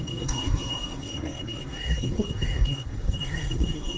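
Satellite finder meter beeping: a rapid series of short, high beeps, about five a second, that merge into one steady tone for about a second midway and then break back into beeps. The beeping follows the signal strength while the dish is being aimed.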